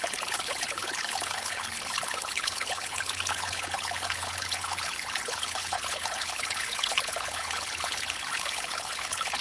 Paper Dome, 埔里鎮桃米里 - Flow sound
sound of the Flow
Zoom H2n MS+XY
24 March 2016, ~07:00